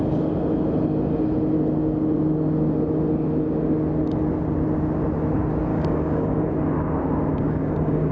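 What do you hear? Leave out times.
Two Sikorsky VH-3D Sea King helicopters, Marine One and its decoy, flying in to land.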